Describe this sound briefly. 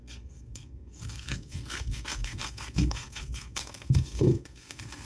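A yellow kraft padded bubble mailer being handled and opened.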